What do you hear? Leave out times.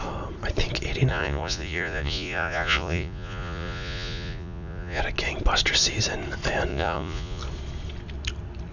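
Gum chewing close to the microphone, with soft whispering in two short stretches and the light rustle and click of cardboard trading cards being shuffled.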